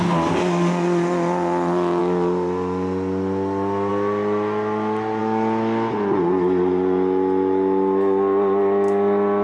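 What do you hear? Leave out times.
Lada 2107 Group A rally car's four-cylinder engine at full throttle, its pitch climbing as it revs out and dropping suddenly at each upshift, with a stretch where the revs fall away before it pulls hard again.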